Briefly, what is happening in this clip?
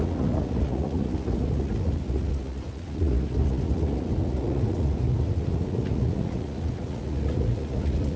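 Thunderstorm with rain.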